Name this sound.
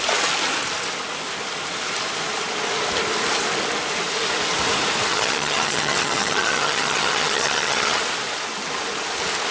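ocean waves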